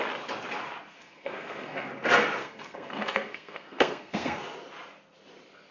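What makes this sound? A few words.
plastic bottles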